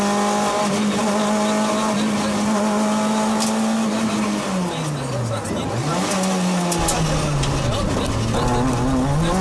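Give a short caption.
Citroën Saxo rally car's engine heard from the cockpit, held high in the revs, its pitch dropping sharply and climbing back several times as it lifts off and pulls again through the bends.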